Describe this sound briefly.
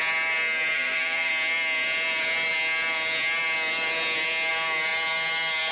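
Snowmobile engine held at high revs with a steady whine as the sled climbs a steep snow slope.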